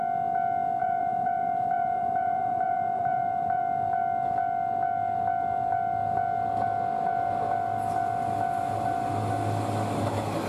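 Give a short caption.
Japanese level-crossing alarm ringing steadily in an even, repeating pattern.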